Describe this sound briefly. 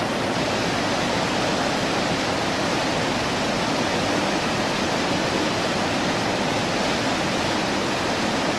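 Mrežnica river water rushing steadily, a constant even wash of sound.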